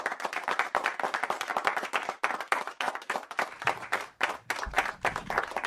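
Audience applauding, many hands clapping, stopping abruptly near the end.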